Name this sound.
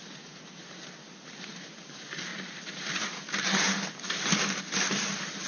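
skis on snow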